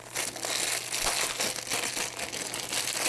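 Clear plastic wrapping crinkling and crackling as hands pull a fabric knife pouch out of it, with one sharp knock about a second in.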